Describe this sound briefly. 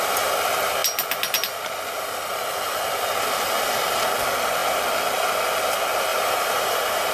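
Steady whooshing noise.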